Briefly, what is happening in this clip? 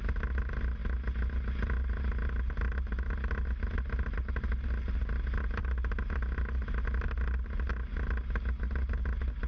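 Motorcycle engine running at a steady pace on a gravel dirt track, a continuous even engine note over a heavy low rumble that does not rise or fall.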